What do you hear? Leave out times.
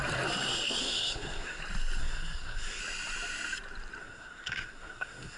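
Scuba regulator breathing underwater, heard through a GoPro's waterproof housing.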